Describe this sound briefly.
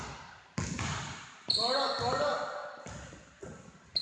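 A basketball dribbled and bouncing on a hardwood gym floor, with repeated knocks echoing in a large hall.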